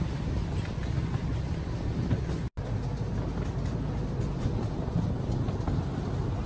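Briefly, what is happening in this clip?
Miniature park train running, heard from a passenger car: a steady rumble of the train in motion.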